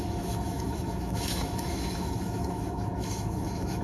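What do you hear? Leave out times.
Dry-erase marker writing on a whiteboard: faint scratchy strokes over a steady low hum.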